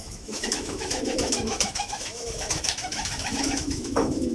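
Domestic pigeons cooing: a low, repeated coo.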